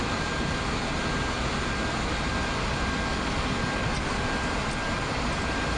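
Steady flight-deck noise of a Boeing 737 MAX in the climb: an even rush of airflow and jet-engine noise with a faint steady high whine.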